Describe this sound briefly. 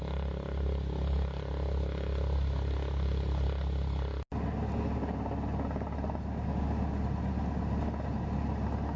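Single-engine light aircraft's piston engine running steadily at low power while holding for the runway, heard from inside the cabin as a loud low drone.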